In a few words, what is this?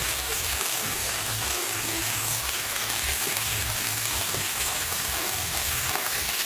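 trickling water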